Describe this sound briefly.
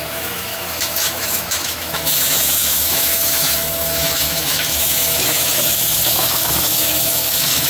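Hart cordless stick vacuum running with a steady motor whine, the debris it sucks up from the rug rattling and crunching through the nozzle and into the dust canister in waves as it passes over the bits.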